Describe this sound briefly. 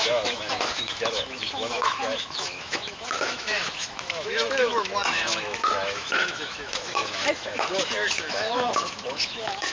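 Pickleball rally.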